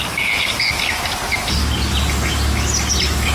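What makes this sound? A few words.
birds, water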